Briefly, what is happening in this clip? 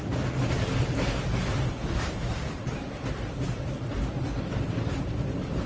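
Cable car running on its rails: a steady low rumble with continual rattling and clattering, and people's voices in the background.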